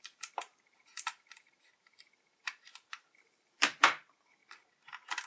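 X-Acto knife slicing tape off an action-figure rifle held in a clear plastic blister tray: a run of small clicks and crackles of thin plastic, with one louder knock about four seconds in.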